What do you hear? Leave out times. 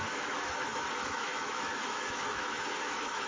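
Crowd applauding, heard through a television's speaker.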